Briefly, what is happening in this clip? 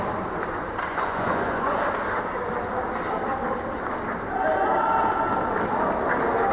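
Ice hockey play on an indoor rink: a steady rush of skates on the ice, with sticks and puck knocking and thudding now and then.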